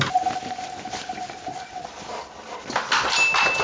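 Wet bullmastiff shaking water off its coat: a rapid spray-and-flap clatter of loose jowls, ears and wet fur, trailing off at the start and coming again in the last second. In between, a thin steady tone holds for a couple of seconds.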